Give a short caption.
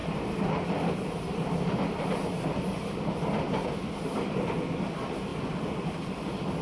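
Interior running noise of a Kawasaki–CRRC Sifang C151A metro train moving along the track: a steady dense rumble.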